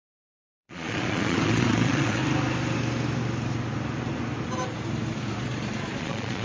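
Street traffic: a motor vehicle engine running close by with a steady low hum over road noise, starting about half a second in, with a brief tone about four and a half seconds in.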